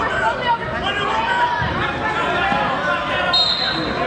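Voices of spectators and coaches calling out during a wrestling bout, echoing in a gymnasium, with a low thump about two seconds in and a short high tone near the end.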